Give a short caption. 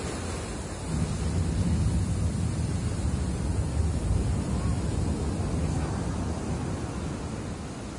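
Sea surge flooding over land: a continuous rush of churning surf and running water.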